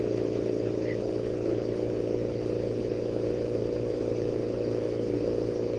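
Steady mechanical hum of several even tones from motor-driven studio equipment, over the faint hiss of a burning lampworking torch.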